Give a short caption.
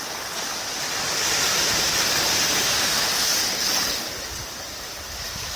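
Sea waves breaking close by and their foam rushing up and draining back over the sand, a continuous wash that swells and ebbs.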